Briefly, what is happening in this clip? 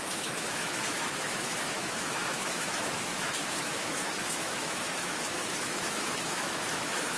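Steady heavy rain: a dense, even hiss with many small sharp drop ticks scattered through it.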